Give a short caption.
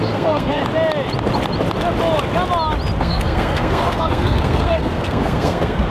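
Wind buffeting the microphone over a steady outdoor rush of river water.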